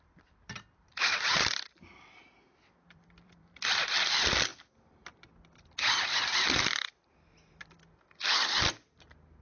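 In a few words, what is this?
ratchet wrench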